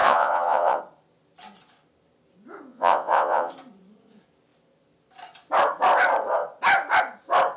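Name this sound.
dog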